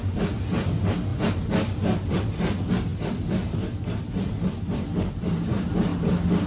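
Steam locomotive working, its exhaust chuffing in a steady, even rhythm of about three to four beats a second over a low rumble and hiss.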